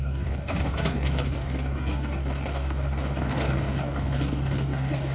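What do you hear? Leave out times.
Hitachi compact excavator's diesel engine running steadily.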